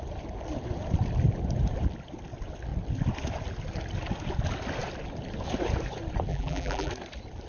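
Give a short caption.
Small waves lapping and trickling against a rocky lakeshore, with gusts of wind rumbling on the microphone that swell several times.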